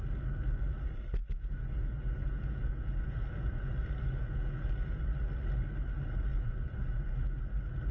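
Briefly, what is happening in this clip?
Steady wind rush and road noise on a bicycle-mounted camera's microphone while riding along a road.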